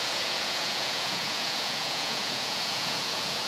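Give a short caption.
Märklin H0 model trains running on tinplate M-track: a steady rushing rumble of metal wheels rolling on the pressed-metal rails.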